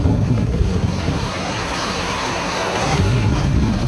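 Hurricane-force wind buffeting the microphone with driving rain over storm-surge water: a loud, unbroken rush with a heavy low rumble, the hiss swelling about two to three seconds in.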